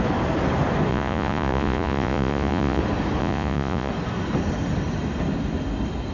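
Passenger coaches rolling past on the rails, a steady rumble of wheels on track that eases a little toward the end as the train draws away.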